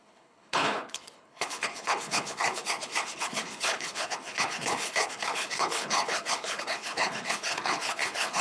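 A hand-tool blade paring and scraping the bottom of a groove in a softwood board with quick, rhythmic strokes, several a second. One louder scrape comes about half a second in, and the steady run of strokes starts a second later.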